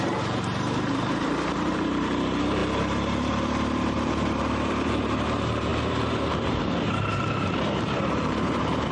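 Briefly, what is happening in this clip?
Vehicle engine running while driving along a road, its pitch rising and falling with speed over steady road noise.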